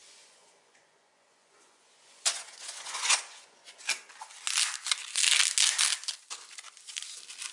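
Cardboard box and packing material being handled and unwrapped by hand: dense crinkling and rustling with sharp crackles. It starts about two and a half seconds in after a quiet stretch.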